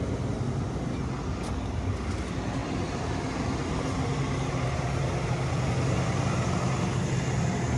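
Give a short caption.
Combine harvester running, its diesel engine a steady loud drone over a noisy churn of machinery.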